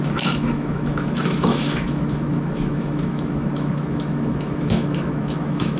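Small clicks, taps and scrapes of fingers and a small tool working on a disassembled Asus Zenfone's metal frame and internal parts, with four sharper clicks standing out, over a steady low hum.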